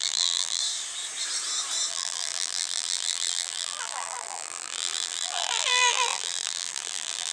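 Cicadas droning steadily at a high pitch in woodland, with a warbling chorus above it. Two short animal calls with a wavering pitch come about three and a half and five and a half seconds in.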